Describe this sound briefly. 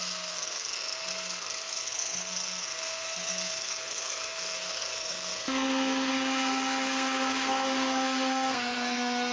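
Sanding pine wood across several cut-together clips.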